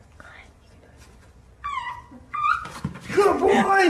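Short high-pitched whining cries about halfway through, then people's voices talking and laughing in the last second or so.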